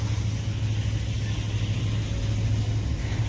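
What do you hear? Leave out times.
Norfolk Southern double-stack container train rolling past, its cars' wheels on the rails making a steady low rumble.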